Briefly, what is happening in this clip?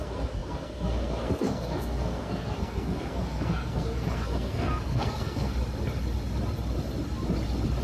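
Norfolk and Western No. 475, a 4-8-0 steam locomotive, running slowly past on its own, with clicking from wheels and running gear and hissing steam.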